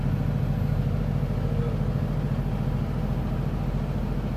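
Semi truck's diesel engine running steadily at highway cruise, a constant low drone heard from inside the cab, with road noise.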